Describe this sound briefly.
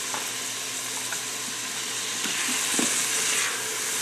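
Diced chicken, onion and garlic sizzling in an Instant Pot's stainless steel inner pot on sauté mode while stirred with a nylon spoon, a steady frying hiss that shows the pot is nice and hot.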